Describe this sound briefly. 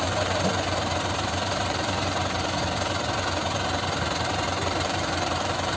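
Diesel engine of an HMT 5911 tractor running steadily at idle with a fast, even low throb.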